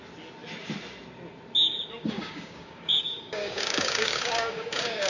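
Outdoor football practice field: two sharp, short, ringing clacks about a second apart, then a wash of distant shouting voices and field noise.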